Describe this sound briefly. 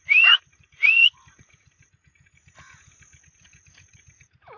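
Grey francolin calling.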